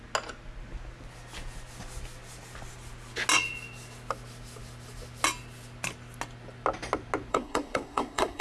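Light taps on the top of a screwdriver to drive a part out of a shotgun action: near the end, a fast, even run of sharp taps, about five a second, getting louder. Before that come a few scattered clicks and one ringing clink.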